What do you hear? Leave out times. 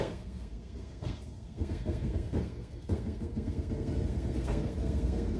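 Passenger train rolling along the track, heard from aboard.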